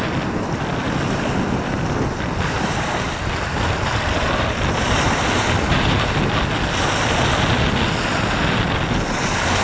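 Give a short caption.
Rough reservoir waves slapping and splashing against a concrete slipway and shingle shore, with strong wind buffeting the microphone.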